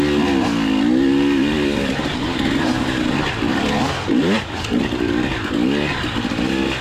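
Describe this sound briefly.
KTM dirt bike engine under race throttle, the revs climbing and dropping again and again as the rider gets on and off the gas.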